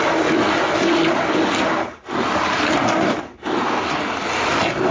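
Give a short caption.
Hand-held immersion blender puréeing a large pot of cooked tomatoes: the motor runs with a steady hum over wet churning and sloshing of the sauce. It cuts out briefly a few times.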